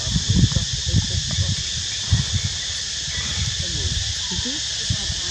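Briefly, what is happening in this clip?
Steady high-pitched insect chorus buzzing, with scattered low thumps.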